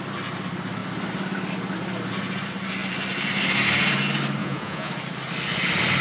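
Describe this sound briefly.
Lifted Toyota off-roader's engine running steadily at a standstill.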